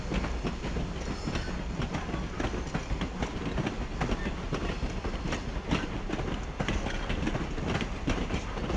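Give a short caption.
Strasburg Rail Road passenger coaches rolling past on the track.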